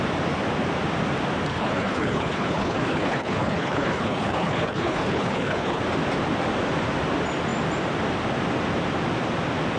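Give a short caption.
Steady, dense rush of flowing water.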